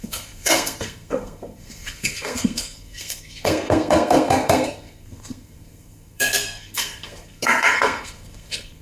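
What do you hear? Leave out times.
Clatter and knocks of tools and equipment being handled and set down while putting things away.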